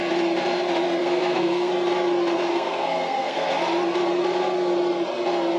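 Branson 2515h compact tractor's three-cylinder diesel running steadily as the tractor drives along, heard from the driver's seat. A steady whine over the engine note drops out for about a second midway, then returns.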